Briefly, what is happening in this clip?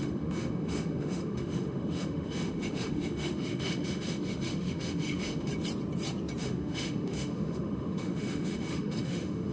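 Farrier's hoof rasp filing the outer wall of a horse's hoof in quick, even, repeated strokes.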